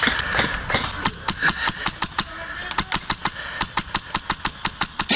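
Airsoft rifle firing a rapid string of sharp shots, about six or seven a second, in two bursts with a short break about two and a half seconds in.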